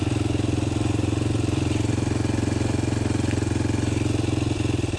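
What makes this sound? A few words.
vehicle engine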